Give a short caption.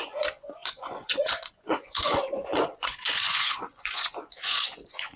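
Close-miked chewing and crunching of crisp fried papad, a quick run of sharp crunches with a couple of short pauses.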